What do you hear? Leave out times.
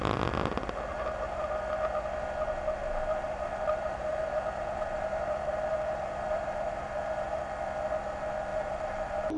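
CNC-converted metal lathe running, its tool cutting a spinning workpiece with a rough, louder cutting noise over the steady machine hum and whine.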